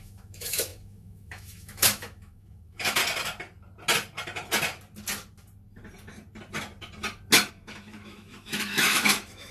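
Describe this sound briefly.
Kitchen clatter: plates and cutlery clinking and knocking in scattered short clicks and rattles while a table is set, over a steady low hum.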